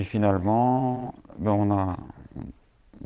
Court-St.-Étienne, Belgique - Couleurs Sud
Couleurs Sud is a fair trade shop. The owner explains what is this kind of shop and where the objects come from.
Children (6 years) ask questions to the owner as they are learning to become reporters !